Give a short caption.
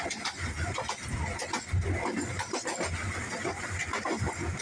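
Passenger train coach running along the track: a steady rumble and rattle with many sharp clicks and knocks from the wheels and running gear on the rails.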